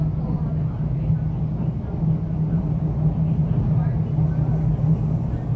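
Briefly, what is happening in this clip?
Cabin noise of an MTR East Rail Line R-Train electric multiple unit running at speed: a steady low rumble of the train on the track.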